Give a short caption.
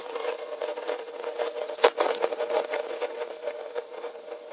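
A heavy locomotive creeping onto a low-loader trailer.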